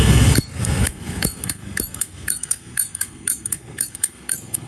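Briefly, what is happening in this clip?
Zippo lighter's hinged lid on its original hinge, flicked open and snapped shut over and over: a quick, uneven run of about twenty sharp metallic clicks and clinks. Before it, a loud low rumble cuts off abruptly.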